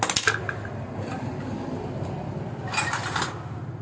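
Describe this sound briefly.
Metal hand tools clinking and knocking as they are handled.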